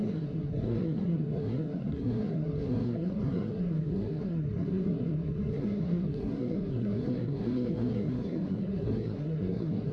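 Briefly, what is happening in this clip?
Mini GP 140 race bike's engine heard from onboard, with the throttle blipped over and over so the revs rise and fall quickly.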